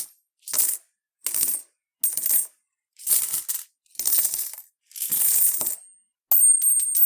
Noise removal and compressor applied. Sounds include:
- light, hollow coin dropped into a small bag of coins
- heavier coin dropped into a small bag of coins
- coin tossed on floor, leveling out
- coin tosses on floor, bouncing back
coins, money